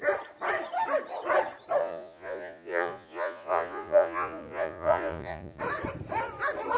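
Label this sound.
dog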